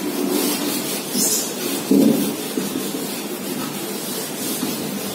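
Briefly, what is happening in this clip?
Whiteboard eraser (duster) rubbing over a whiteboard in repeated faint strokes, wiping off marker lines.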